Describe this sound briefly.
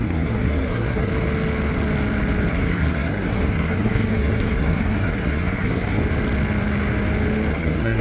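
Race car engine running hard through a heat race, heard loud from the cockpit over heavy road and wind noise.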